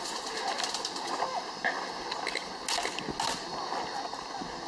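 Sharp snaps of airsoft gunfire: faint pops early, then one loud shot about three seconds in and two quick ones about half a second later.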